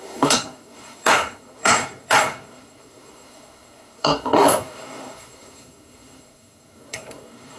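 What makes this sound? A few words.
lathe chuck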